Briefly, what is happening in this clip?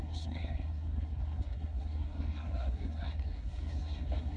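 Inside the cabin of a 1979 Ford Fairmont with a small-block Ford V8, the engine is running steadily under way with road noise.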